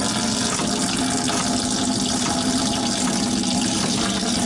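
Antifreeze draining from a 2000 Jeep Wrangler TJ's radiator through the opened drain petcock, a steady stream splashing into a bucket below.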